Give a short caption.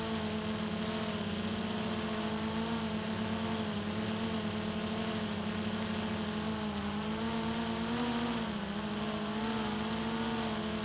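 A drone's electric motors and propellers whining steadily in flight, heard close up from the camera on the drone itself; the pitch wavers slightly now and then as the motors adjust.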